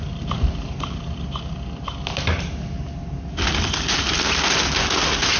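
A few faint ticks, then from a little past halfway a loud scratchy crinkling rustle as a kitten scrabbles and pounces over the fabric cover of a rotating-wand cat toy.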